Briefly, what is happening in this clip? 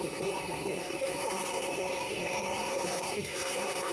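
JCB 3DX Xtra backhoe loader's diesel engine running under load as the backhoe arm digs out and lifts a large clod of earth, with rattling from the machine.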